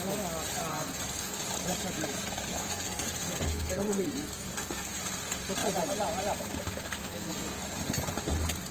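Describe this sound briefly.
Concrete pump running steadily while concrete pours from its hose into a trench form.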